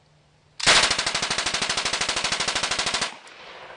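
Thompson submachine gun firing one long full-auto burst of about two and a half seconds, the shots coming rapidly and evenly. The burst cuts off and its echo fades away.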